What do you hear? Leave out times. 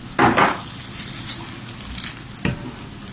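A metal ladle clinking against a glass mixing bowl.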